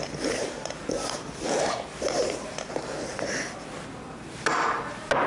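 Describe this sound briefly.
Red plastic apple-shaped trap balls being shuffled around on a tabletop by hand: a run of soft knocks and sliding.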